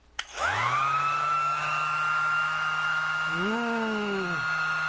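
Hart 20V cordless random orbital sander switched on with a click, its motor spinning up within about half a second to a steady whine, running free in the air with no work under the pad. Not extremely loud.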